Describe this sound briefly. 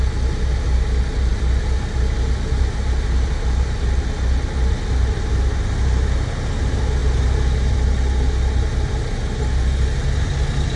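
Heavy diesel engine of a tipper truck running steadily while its trailer tips a load of earth.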